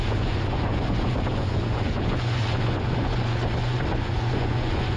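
Motorboat under way: a steady engine drone under heavy wind buffeting on the microphone.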